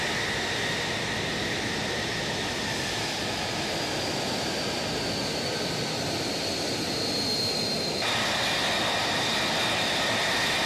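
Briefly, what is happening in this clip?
F-35A Lightning II jet engines, Pratt & Whitney F135 turbofans, running at ground idle on the ramp: a steady rush with a high turbine whine.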